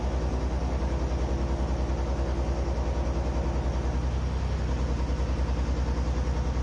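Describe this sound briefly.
A heavy diesel engine idling steadily, with most of its sound in a low, even rumble.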